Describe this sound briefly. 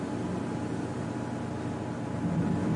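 Strong wind roaring over the microphone in the gusts ahead of a large tornado.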